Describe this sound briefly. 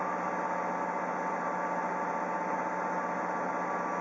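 CNC machine running steadily while machining brass screws, with a constant drone and steady whine.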